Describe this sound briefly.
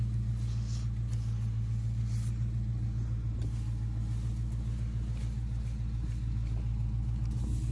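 Car engine running steadily: a constant deep hum that holds the same pitch throughout.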